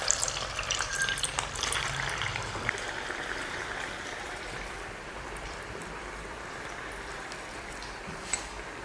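Rice-flour vadas deep-frying in hot oil: a steady sizzle with fine crackling, busiest in the first few seconds and settling to a softer hiss. A sharp tick and a short light knock come near the end.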